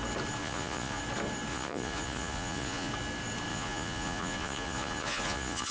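Hand body reamer twisting through a clear polycarbonate RC wing, giving a sharp click about one and a half seconds in and a few short plastic crackles near the end, over a steady low background hum.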